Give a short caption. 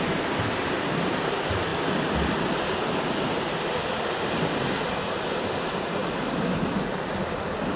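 Mountain stream rushing over granite rock ledges: a steady, even rush of water.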